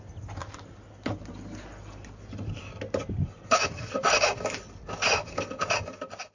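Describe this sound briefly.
Wooden round plane worked over the corner of a piece of wood.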